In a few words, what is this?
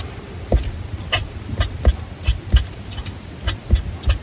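pen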